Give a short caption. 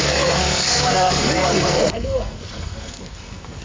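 The small motor of a rescue team's power tool running steadily with a low hum over a rush of noise.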